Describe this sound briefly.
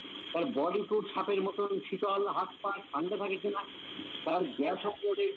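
Speech only: a lecturer talking on without a break.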